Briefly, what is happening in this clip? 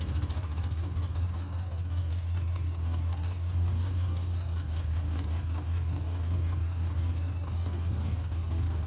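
Dirt-track race car's engine heard from inside the cockpit, running at low speed.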